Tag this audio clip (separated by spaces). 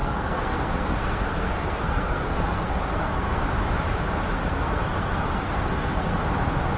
car drive driving engine motor road van vehicle volkswagen wind